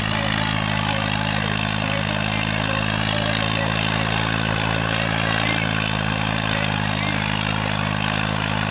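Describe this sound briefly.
New Holland 3630 tractor's three-cylinder diesel engine running steadily at constant speed while pulling a harrow.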